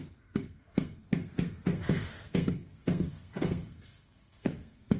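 Rubber mallet tapping a vitrified floor tile down into its bed of wet cement mortar: a dozen or so dull knocks, two to three a second, with a short pause a little past the middle. The rubber head beds the tile without cracking it, as an iron hammer would.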